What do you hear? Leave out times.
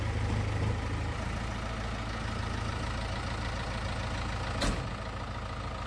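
JCB Eco backhoe loader's diesel engine running steadily as the machine works.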